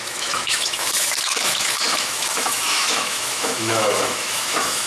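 Water and wet clay being worked by hand on a potter's kick wheel: a run of wet splashing and sloshing sounds about a second in, quieter afterwards.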